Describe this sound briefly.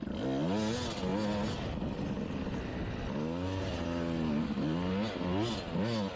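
Dirt bike engine revving up and down again and again as the bike is ridden over soft wood-chip piles, heard close from a helmet-mounted camera.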